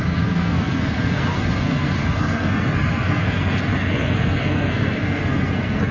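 Yanmar 850 rice combine harvester running steadily as it cuts the crop: a continuous engine drone with a steady low hum.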